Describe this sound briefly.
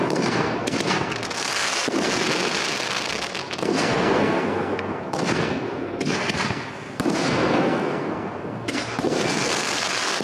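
Fireworks display.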